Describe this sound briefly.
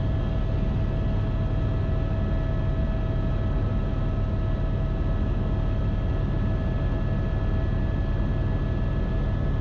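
Helicopter in steady flight: a constant low drone of rotor and engine with a steady whine over it.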